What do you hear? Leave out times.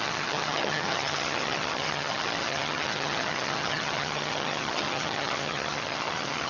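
Steady rushing noise of wind and choppy lake water on a camcorder's built-in microphone.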